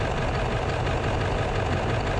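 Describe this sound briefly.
Early-1999 Ford 7.3 Power Stroke V8 turbo-diesel idling steadily on a cold start. It has just been buzz-tested cold, which the owner says knocked two sticky injectors loose for now.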